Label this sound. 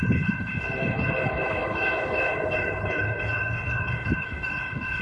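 crossing bell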